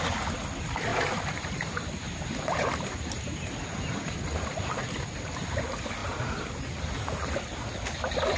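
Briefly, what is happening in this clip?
Shallow pond water sloshing and trickling as hands work in it, with scattered small splashes.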